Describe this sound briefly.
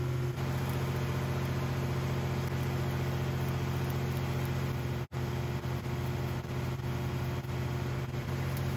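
Air-cooled Deutz diesel engine of an SAE 350 engine-driven welder running steadily.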